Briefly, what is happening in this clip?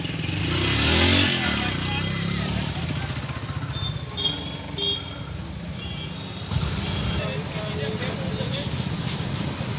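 Road traffic: a steady low rumble.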